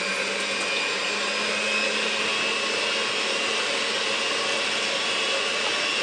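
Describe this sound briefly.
Perfezza electric hand mixer beating raw eggs in a stainless steel bowl.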